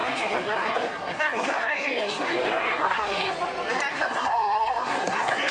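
Overlapping chatter of many voices in a busy restaurant dining room, with no one voice standing out.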